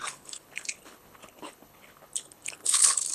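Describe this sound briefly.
Eating sounds: crunchy bites into fried food and chewing. Small scattered crunches run throughout.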